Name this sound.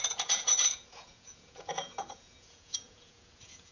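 metal tools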